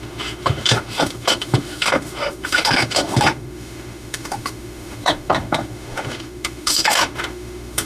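Glass lava lamp bottles and their parts clinking and knocking as they are handled on a shelf. The clicks and clinks are irregular, come thick in the first few seconds, thin out, and bunch again loudest around seven seconds in.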